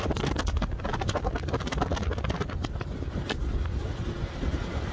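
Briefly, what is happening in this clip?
Yamaha 50 outboard motor driving a small speedboat at speed, with heavy wind buffeting on the microphone.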